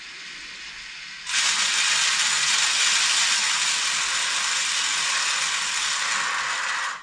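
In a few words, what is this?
toy motor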